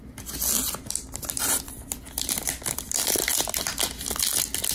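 Foil trading-card pack wrapper being crinkled and torn open by hand, the crackling getting busier and louder from about halfway through. A soft knock at the very start.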